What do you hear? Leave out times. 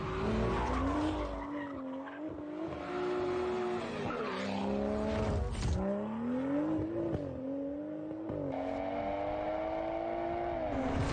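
BMW F82 M2's turbocharged 3.0-litre N55 inline-six through an ATZ aftermarket exhaust, revved hard as the car drifts, its note climbing and dropping again and again, with tyres squealing.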